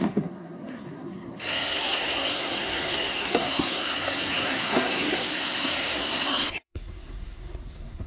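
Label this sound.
robot vacuum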